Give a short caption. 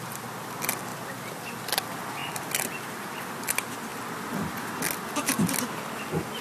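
Goats with a few short bleats, amid many scattered sharp clicks and rustles.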